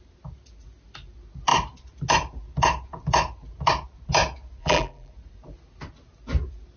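Seven sharp knocks in an even rhythm, about two a second, followed by one fainter knock a moment later.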